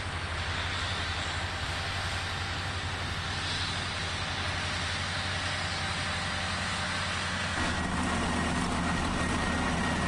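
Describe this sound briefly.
First-generation AVR Puma self-propelled potato harvester running in the field as it lifts potatoes, a steady engine drone mixed with machinery noise.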